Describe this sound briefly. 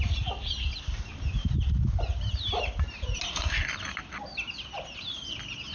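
Chickens clucking and chirping throughout, with a spoon scraping and clinking against a stainless steel bowl as rice filling is packed into a hollowed pumpkin.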